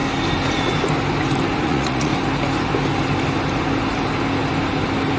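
Wooden spoon stirring rice, vegetables and water in a pressure cooker pot: faint sloshing and scraping over a steady background hum.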